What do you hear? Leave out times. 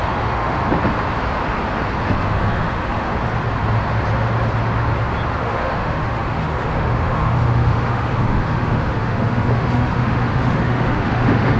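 Steady freeway traffic noise, an even rush of passing vehicles.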